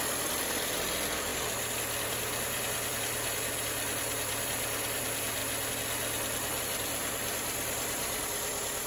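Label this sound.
bus engine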